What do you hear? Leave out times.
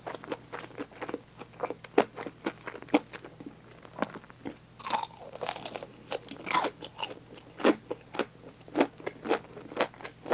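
Crunching bites and chewing of deep-fried chicken drumsticks in crisp batter, picked up close to the mouth by a clip-on microphone. A steady run of crunches.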